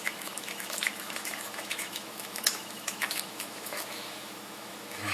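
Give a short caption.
Siamese cat chewing a meadow vole it has caught.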